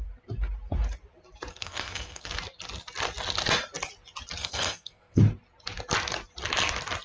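Foil wrapper of a 2022 NRL Traders trading-card pack being torn open and crinkled by hand: a run of irregular crackly rips and rustles from about one and a half seconds in, after a few soft knocks of cards being handled.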